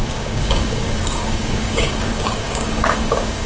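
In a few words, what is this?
computer mouse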